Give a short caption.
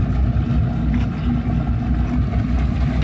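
A small motorboat's engine running steadily.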